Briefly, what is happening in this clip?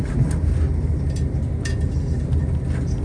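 Steady low rumble inside a moving Irish Rail Class 22000 diesel railcar: underfloor engine drone and wheels running on the rails, with faint scattered clicks.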